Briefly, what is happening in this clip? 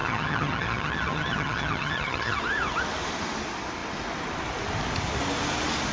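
UK emergency-vehicle sirens.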